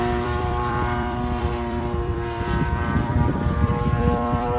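P-38 Lightning flying overhead, its two engines and propellers giving a steady multi-tone drone. About midway the drone weakens for a couple of seconds under an uneven low rumble, then returns.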